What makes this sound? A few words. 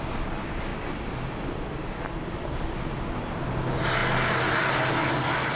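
engine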